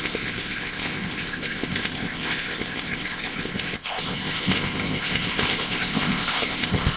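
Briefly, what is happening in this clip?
Water running steadily from a pipe spout in a stone wall, pouring into a clay jug and splashing over it as the jug is filled.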